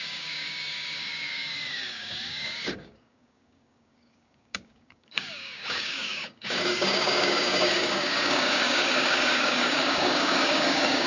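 Cordless drill spinning a large hole saw into the plastic wall of a rainwater tank. It runs for about three seconds, its whine sagging under load before it stops. After a pause and a short burst, it runs again for about six seconds, louder and rougher, and winds down near the end.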